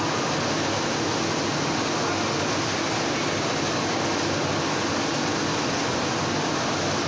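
Extrusion coating lamination plant running: a loud, steady machine din with a low hum underneath.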